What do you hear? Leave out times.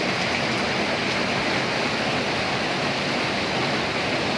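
Fast, muddy floodwater of a river in spate, rushing steadily.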